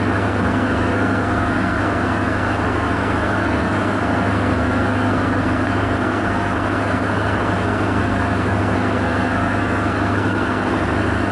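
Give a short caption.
Diesel machinery in a ship's engine room running at a constant speed: a loud, unbroken drone with steady hum tones and no change throughout.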